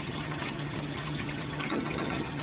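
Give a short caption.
Pesto-coated chicken breasts sizzling in oil in a nonstick frying pan: a steady sizzle with occasional small crackles, over a steady low hum.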